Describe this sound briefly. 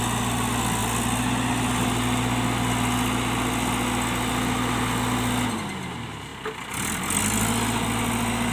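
JCB backhoe loader's diesel engine running steadily at working speed.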